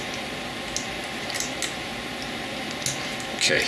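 A few faint, scattered small clicks of an Allen key and fingers working the set screws of a Desert Eagle pistol's rear sight to loosen it.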